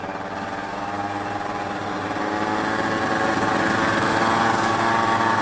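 Small motor scooter engine running at a steady speed, growing gradually louder as it approaches.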